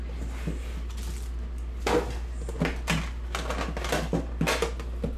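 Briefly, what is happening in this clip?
Cardboard box and metal tin of a hockey card box being handled and unpacked on a table.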